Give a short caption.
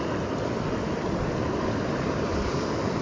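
Steady rushing of a shallow rocky river as it flows over rocks and riffles.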